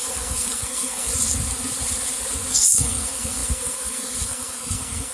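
Honey bee swarm buzzing: a faint, steady hum of many bees in flight. Irregular low thumps on the microphone run through it, with a brief rustle about two and a half seconds in.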